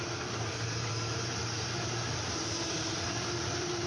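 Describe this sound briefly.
Komatsu PC200 hydraulic excavator's diesel engine running.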